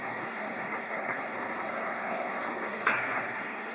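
Rotary milking parlour machinery hissing steadily, with a sharp metallic clank about three seconds in.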